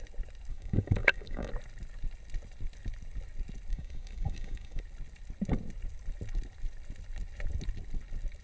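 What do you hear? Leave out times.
Water noise heard underwater through a camera housing: a low steady rush of water with several short, louder gurgling surges.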